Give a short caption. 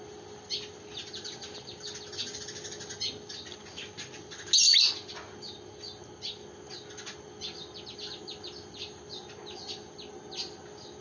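High chirping calls, many short ones throughout.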